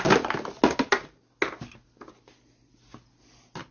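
Plastic food-storage containers knocking and clattering as they are handled and stacked. There is a dense run of clatter in the first second or so, then a few separate knocks.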